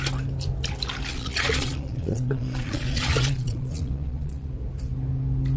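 Water sloshing and dribbling in a plastic bucket as a plastic measuring cup is dipped into the wash water and lifted out, in several short splashes.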